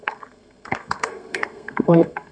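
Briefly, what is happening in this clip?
Typing on a computer keyboard.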